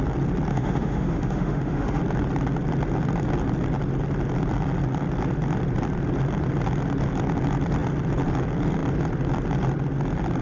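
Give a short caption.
Steady wind rush on a bicycle-mounted camera's microphone while riding at about 35 km/h, mostly a low rumble that never lets up.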